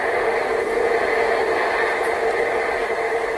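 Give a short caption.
Steady rushing of water and air blasting up out of a manhole and spraying across a flooded street, from a played-back video clip. It is the sound of a surging, surcharged storm sewer whose grade line has risen above the ground.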